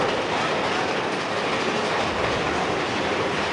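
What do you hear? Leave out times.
Mine-train roller coaster running along its track: a steady, loud rattling and clattering of the cars and wheels, with no break.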